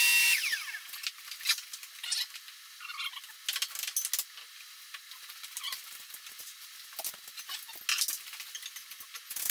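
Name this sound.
drill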